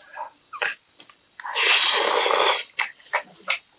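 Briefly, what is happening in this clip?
Close-up mouth sounds of a person eating instant noodles from a fork.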